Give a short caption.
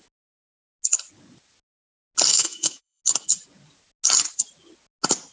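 Scattered short clicks and rustles, about seven in all, each brief, with dead silence between them.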